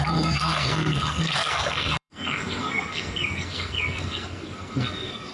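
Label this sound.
birds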